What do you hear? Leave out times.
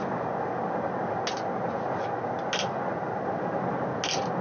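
Small metal parts of an Abu Ambassadeur 1500C baitcasting reel clicking and clinking as they are handled, a dozen or so sharp separate clicks.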